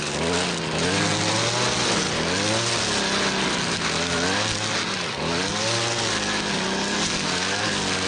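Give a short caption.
Stihl FS 56 two-stroke string trimmer mowing grass, its engine rising and falling in pitch as the throttle is opened and eased over and over.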